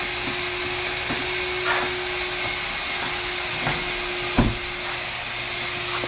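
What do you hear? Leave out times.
A motor runs steadily throughout, an even whooshing drone with a hum and a thin high whine, the sound of a vacuum or blower type machine. About a dozen short squeaks and taps break through it, from a wet sponge and towel working over the car's glass and paint.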